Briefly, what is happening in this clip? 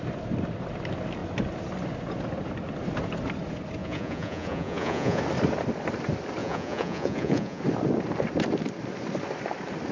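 Four-wheel-drive vehicle crawling over a rough rocky trail: the engine runs steadily at low speed while the body and cab rattle and knock over the stones, heard from inside the cab with wind noise on the microphone.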